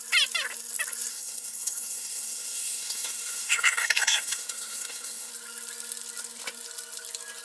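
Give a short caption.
Strips of bacon frying in a small nonstick skillet on an electric coil burner: a steady crackling hiss of sizzling fat.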